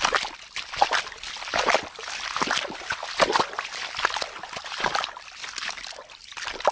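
Bare feet wading and splashing through a shallow stream, a run of irregular sloshing steps over the water's running trickle.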